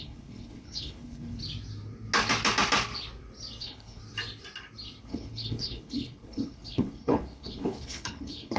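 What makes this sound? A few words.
birds and metal mold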